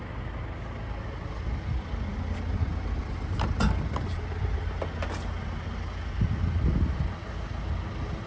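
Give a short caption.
A John Deere 6615 tractor's diesel engine idling steadily.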